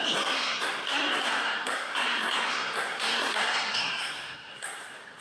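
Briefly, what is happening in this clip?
Table tennis ball struck back and forth between rubber paddles and bouncing on the table in a fast rally, each hit a sharp ringing click.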